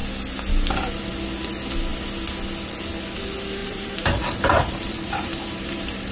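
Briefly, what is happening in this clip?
A slotted steel spoon stirring and scraping mashed potato into an onion-and-cashew masala in a metal pan, over a low sizzle of frying.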